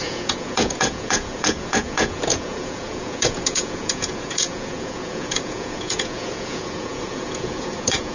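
Light, sharp taps of a plastic-faced mallet on the rear sling swivel of a rifle's wooden stock, driving out the rusted swivel. A quick run of about seven taps comes first, then a few scattered ones, then another run of four or five near the end.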